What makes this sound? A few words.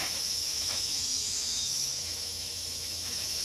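insects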